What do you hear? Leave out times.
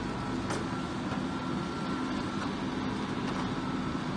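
Diesel engine of a JCB telescopic wheel loader running steadily while it works a silage grab bucket.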